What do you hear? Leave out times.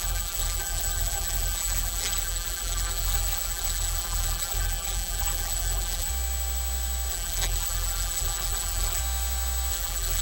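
Steady low electrical hum with a thin buzz and hiss over it, unchanging throughout.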